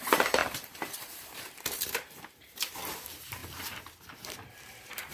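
Cardboard box flaps and styrofoam packing being handled, with irregular rustling and scraping and a few light knocks.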